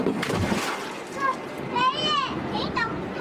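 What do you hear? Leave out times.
Children's high-pitched voices calling out several times over water splashing, as a large fish thrashes in a shallow pond tank.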